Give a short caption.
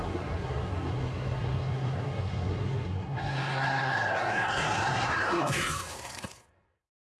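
Road traffic: a steady drone of car engines and tyres with slow pitch glides as vehicles pass.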